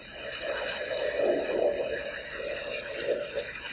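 Soft, steady hiss of falling rain.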